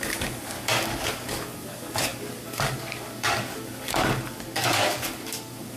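Crispy fried pork rib pieces being set down one after another onto rice in a foam takeout container, a run of sharp clacks and knocks about once a second.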